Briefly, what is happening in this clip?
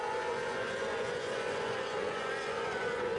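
Several 600cc micro sprint cars racing on a dirt oval, their motorcycle engines running at high revs in a steady, loud drone, the pitches of the separate engines wavering up and down as they go through the turns.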